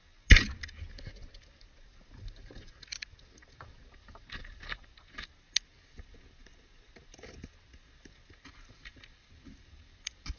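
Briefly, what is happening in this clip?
Underwater.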